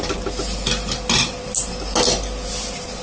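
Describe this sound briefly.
Hand tools and small metal parts knocked and set down on a tabletop: a string of sharp, irregular clicks and clinks.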